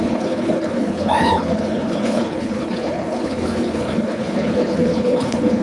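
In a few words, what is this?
animal call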